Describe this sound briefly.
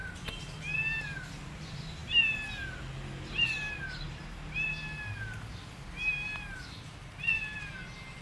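Young kitten mewing over and over.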